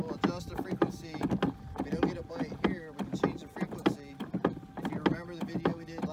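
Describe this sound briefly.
Fish-attracting boat thumper running.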